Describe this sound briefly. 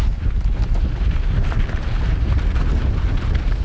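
Wind rushing over a helmet-mounted camera's microphone at downhill speed, with a heavy low rumble, mixed with a mountain bike's tyres crunching over loose rocky gravel and the bike rattling over the rough ground.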